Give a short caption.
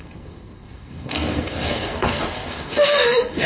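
A woman sobbing.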